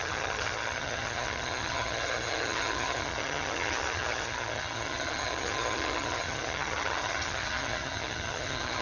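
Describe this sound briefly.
Cordless twin-pad spinning floor cleaner running, its microfibre pads turning on a cushioned vinyl floor. A steady motor whine that wavers slightly in pitch as the cleaner is pushed about, over a low rumble that swells now and then.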